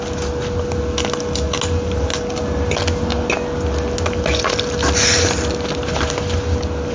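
Sprat fish frying in shallow oil in an aluminium pot, with irregular sharp clicks and clinks as a fork turns the fish and lifts them out against the pot. The loudest knock comes near the middle, followed by a brief sizzle.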